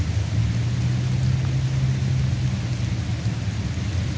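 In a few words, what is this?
rain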